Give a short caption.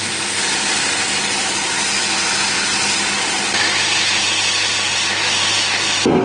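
A belt grinder running, grinding the steel knife blank with a steady hiss over the motor's hum.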